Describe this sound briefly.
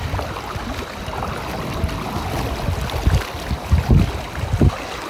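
Water splashing against the side of a small boat as a steady wash.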